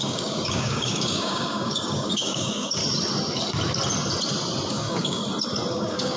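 Basketball in play on an indoor court: the ball bouncing and knocking repeatedly, with short high sneaker squeaks and background voices echoing in a large gym.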